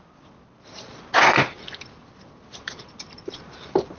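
Metal blower parts handled by hand: a short, loud metal scrape about one and a half seconds in, then light clicks and taps as the steel rotor and flat sliding vane of an antique Hypress rotary blower are worked at its cast housing.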